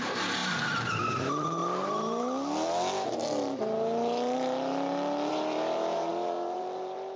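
Car engine accelerating hard, rising in pitch, dropping at a gear change about three seconds in, then climbing again; it cuts off suddenly at the end.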